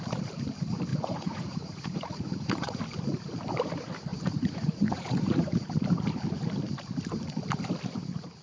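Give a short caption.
Double-bladed paddle dipping and splashing as an inflatable canoe is paddled on a river, with irregular splashes, drips and knocks.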